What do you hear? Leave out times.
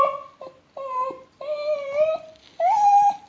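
Small long-haired dog whining and crying in a run of high, wavering whines, some drawn out and some short with pauses between.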